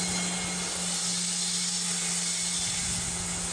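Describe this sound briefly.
Band sawmill sawing a pine log: the band blade runs through the wood with a steady high hiss over a steady low hum.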